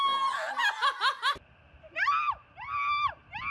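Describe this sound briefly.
A girl laughing hard and shrieking after falling onto the floor.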